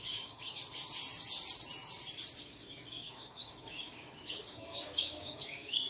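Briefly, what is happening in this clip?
Sunbirds singing: rapid, high-pitched twittering and trilling notes, almost unbroken, with a couple of brief pauses.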